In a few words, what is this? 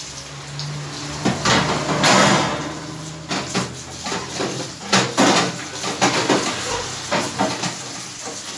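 sink tap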